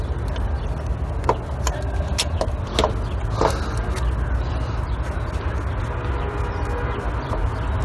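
Irregular metallic clicks and taps of a hand tool and nut as the starter motor's rear mounting nut is fitted, the loudest about two and a half and three and a half seconds in, over a steady low background rumble.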